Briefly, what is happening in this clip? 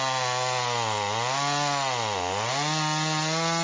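Husqvarna two-stroke chainsaw bucking logs, its engine pitch sagging under load in each cut and rising again at full throttle as the chain comes free, over and over.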